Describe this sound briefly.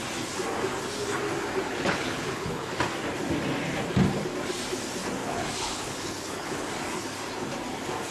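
Canister vacuum cleaner running steadily with a faint hum while its wand is pushed over a rug. Now and then there is a sharp knock or bump.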